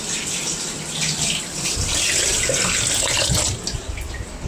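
Water running into a kitchen sink. It builds over a couple of seconds and stops abruptly about three and a half seconds in.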